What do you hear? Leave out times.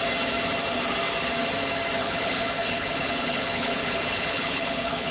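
Cooling fans of ASIC crypto-mining machines running flat out: a loud, steady rush of air with several constant whining tones.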